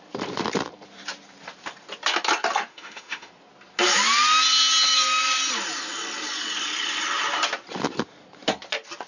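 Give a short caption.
Wooden boards knocking and clattering against each other as they are pulled from a scrap pile and handled, in a series of sharp knocks.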